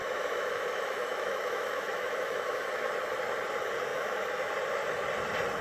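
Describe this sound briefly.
Handheld gas torch on a gas canister burning with a steady hiss as its flame heats a cast iron part for hot brassing.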